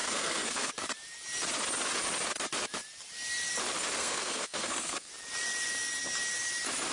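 Angle grinder with an abrasive cut-off disc cutting through rectangular steel tube: a loud, continuous grinding hiss with a high whine that rises under load, easing off briefly a few times as the disc is eased back.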